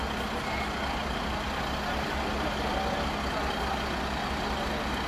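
Fire engines' diesel engines running at idle: a steady low hum under a broad hiss of street noise, coming in abruptly at the start.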